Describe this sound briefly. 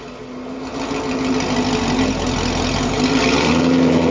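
2021 Camaro SS 1LE's V8 through catless long-tube headers, an X-pipe and factory dual-mode mufflers with the valves open, idling and revved several times.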